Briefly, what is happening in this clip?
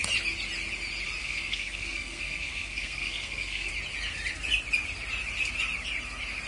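A flock of broiler chicks peeping constantly, a dense high chorus of cheeps.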